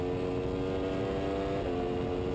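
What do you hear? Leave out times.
Aprilia Tuono V4's 65-degree V4 engine under hard acceleration, heard onboard with wind rushing past.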